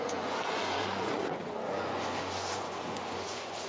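Steady low hum and rumble of a motor vehicle engine running nearby, with a single sharp knock about one and a half seconds in.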